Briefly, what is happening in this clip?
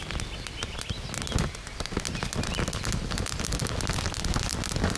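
Dry grass tinder catching fire and crackling on a log platform: a dense run of snaps and pops that builds up, fades.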